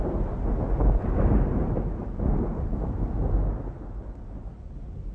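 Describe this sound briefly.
Rolling thunder from an approaching thunderstorm.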